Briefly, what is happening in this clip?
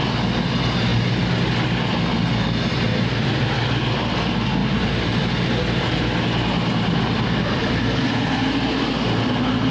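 Virgin Class 221 Voyager diesel-electric train running through the station, a steady hum from its underfloor diesel engines over rail and wheel noise.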